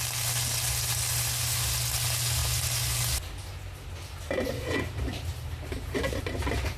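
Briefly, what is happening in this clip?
Boiled beef chunks and garlic sizzling steadily as they fry in oil in a pan.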